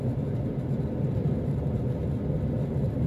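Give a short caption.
Airbus A320 cabin noise in flight: a steady, loud, low rumble of the engines and rushing air heard from inside the cabin.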